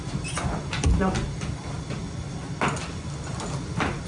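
A single heavy, dull thump on a wooden floor about a second in, with lighter knocks and scuffs before and after it as a puppy and a person move about on the boards.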